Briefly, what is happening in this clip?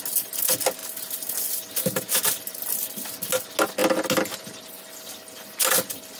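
Dry seasoning shaken from plastic shaker bottles onto a raw steak on aluminium foil: irregular light pattering of granules and rattling of the shakers, with a few sharper ticks.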